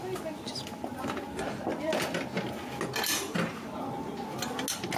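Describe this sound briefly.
Antique silver biscuit warmer being handled: its metal parts and cut-glass liners clink and knock against each other in scattered bursts of sharp clinks.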